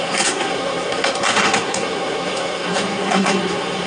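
Hard plastic clicks and taps as 3D-printed plastic flower stems are knocked and set into a printed plastic vase, in small clusters of quick clicks, over a faint steady hum.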